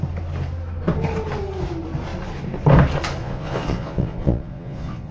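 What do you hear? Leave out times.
A cardboard shipping case of trading-card boxes being opened by hand: scattered knocks and scrapes of cardboard.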